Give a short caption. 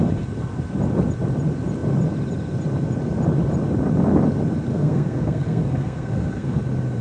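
Twin turbofan engines of an Embraer regional jet landing: a steady rumbling noise with a faint high whine, buffeted by wind on the microphone.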